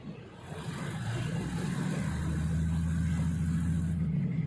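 Diesel railcar engine under the carriage, heard through an open window of the moving train. It builds to a loud steady drone about half a second in and eases off near the end.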